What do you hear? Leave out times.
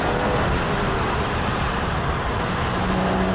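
Alfa Romeo GTV6's 2.5-litre Busso V6 heard from inside the cabin, pulling up through the gears. The engine note climbs several times and drops back at each gear change, over steady road noise.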